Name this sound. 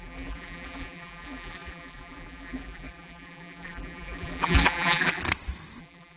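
whitewater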